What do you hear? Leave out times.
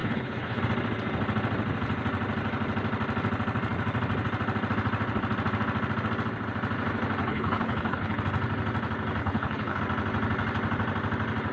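Outrigger boat's engine running steadily under way, with water rushing along the hull and outriggers.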